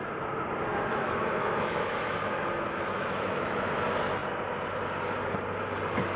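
A car running close by, a steady engine noise with no break.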